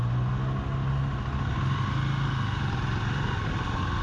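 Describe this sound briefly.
Archive Motor AM60 125cc motorcycle engine running at steady revs with a buzzy note, heard over wind rush on the microphone.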